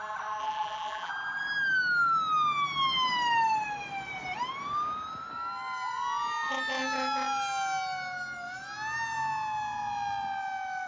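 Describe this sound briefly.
Emergency vehicle sirens.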